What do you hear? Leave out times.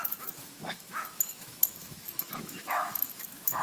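Small Chihuahuas growling and yipping in short, irregular bursts as they play-fight on the grass.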